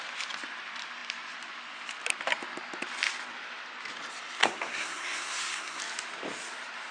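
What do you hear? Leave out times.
A vinyl LP's cardboard sleeve and paper packaging being handled: scattered crinkles, light scrapes and a few sharper taps over a steady background hiss.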